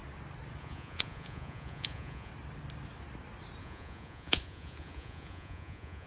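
Small campfire of dry twigs and split wood burning, crackling with a few sharp pops over a low steady rumble; the loudest pop comes about four and a half seconds in.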